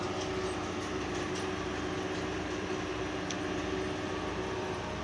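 Marine travel-lift crane running steadily as it hoists a boat out of the water on slings: a constant mechanical drone with a steady hum.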